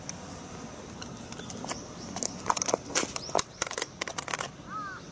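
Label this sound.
dropped device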